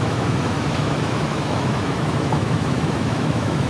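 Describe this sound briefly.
Steady outdoor background noise: a constant low rumble with no distinct events.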